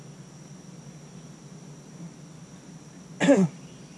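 A short, single cough-like vocal sound from a man about three and a half seconds in, over a steady high insect drone of crickets.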